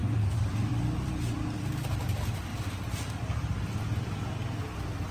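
Steady low engine rumble of street traffic.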